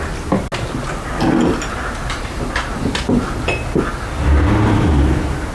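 Sounds of a family meal: scattered light knocks and clinks of plates and tea glasses on a wooden table, with a low muffled rumble about four and a half seconds in.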